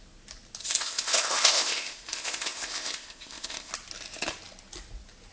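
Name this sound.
foil wrapper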